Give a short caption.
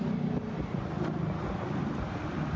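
Steady roadside traffic noise with vehicle engines running, and a few faint clicks.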